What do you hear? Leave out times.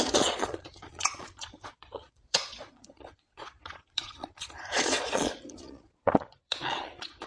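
Close-miked mouth sounds of eating fatty goat-meat curry with finger-millet dhido by hand: wet chewing and smacking.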